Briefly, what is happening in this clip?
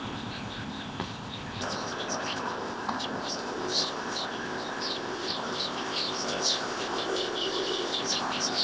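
Outdoor ambience of many small birds chirping busily.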